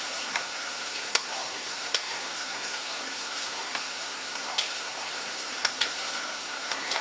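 Tteokgalbi (minced short-rib patties) sizzling on a flat iron griddle, with sharp clicks about once a second as a metal spatula scrapes and taps the griddle while pushing them around.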